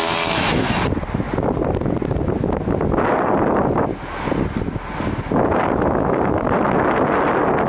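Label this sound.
chainsaw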